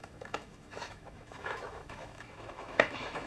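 Plastic parts of a Play-Doh Ultimate Swirl Ice Cream Maker being handled, with a few light clicks and taps and soft rustling. The sharpest click comes about two and a half seconds in.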